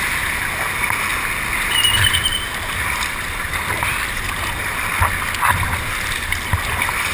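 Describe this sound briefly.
Water sloshing and splashing around a kayak in rough water, a steady wash with scattered sharp knocks.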